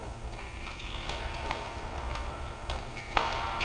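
Badminton players' shoes squeaking and footsteps thudding on the court mat, with one sharp racket hit on the shuttlecock a little past three seconds in as play restarts.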